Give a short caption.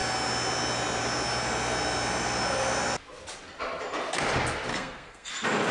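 Auto shop work noise.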